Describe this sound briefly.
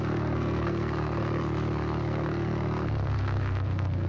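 A vehicle's engine running as it is ridden.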